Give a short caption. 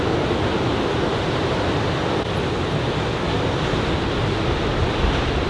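Chest-high typhoon swell breaking on a sandy beach, a steady wash of surf, with wind rumbling on the microphone.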